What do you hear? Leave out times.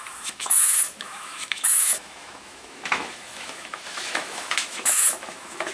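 Homemade vacuum pump worked in a steady rhythm, each stroke giving a short, high, squeaky hiss of air through its one-way aquarium check valves.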